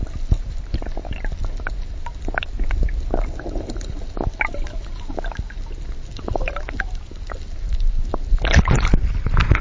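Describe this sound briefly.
Seawater sloshing and splashing around a camera as it is dipped in and out of the water.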